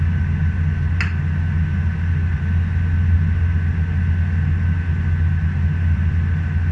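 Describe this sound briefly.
Steady low mechanical hum and rumble with a faint steady whine above it, the running noise of a kitchen while a pot cooks on a gas stove.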